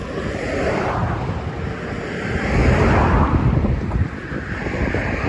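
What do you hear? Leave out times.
Wind buffeting the microphone with a steady low rumble, over small waves washing onto the lake's gravel shore.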